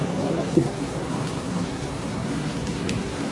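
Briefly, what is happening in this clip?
Steady rain falling during a supercell thunderstorm.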